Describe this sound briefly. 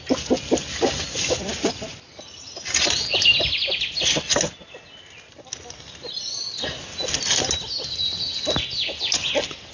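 A fish being scaled and cut on a bonti, a curved floor-mounted blade.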